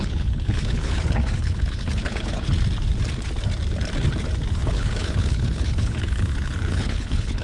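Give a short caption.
2020 Specialized Pitch mountain bike rolling fast down a rocky, leaf-covered trail: tyres running over leaves and stones, with frequent knocks and rattles from the bike over bumps. Heavy wind rumble on the camera microphone.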